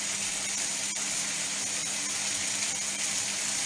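Tomato sauce sizzling steadily in a frying pan on a gas hob: an even hiss with a faint low hum under it and a few faint ticks.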